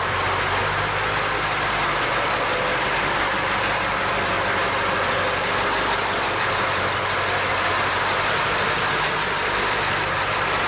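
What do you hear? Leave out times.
Pickup truck engine running steadily as the truck is driven slowly out onto the driveway.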